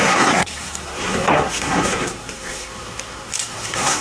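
Scraping and knocking of an empty plastic IBC tote being shifted about by hand: a short scrape at the start, a sharp knock about one and a half seconds in, then a few lighter clunks near the end.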